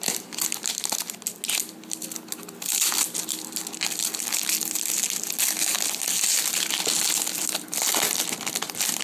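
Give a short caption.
Foil trading-card pack wrapper being crinkled and torn open by hand.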